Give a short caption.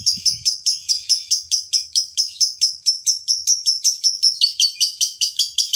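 Male Fischer's lovebird in a long, unbroken ngekek: a run of rapid, shrill chattering notes.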